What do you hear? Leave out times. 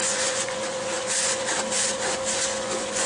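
Hand polishing of a waxed oak turkey pot call: irregular scuffing rub strokes on the wood, over a steady faint hum.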